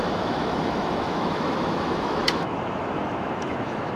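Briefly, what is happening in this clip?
Steady rushing of a fast, rocky stream at the foot of a waterfall.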